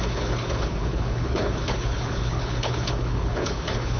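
Dry-erase marker drawing notes on a whiteboard: a handful of faint, brief ticks and strokes as the tip meets the board, over a low steady room hum.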